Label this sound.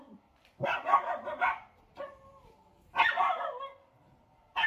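dog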